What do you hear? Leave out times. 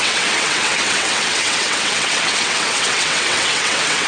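Heavy rain falling steadily on the yard and roof: an even hiss.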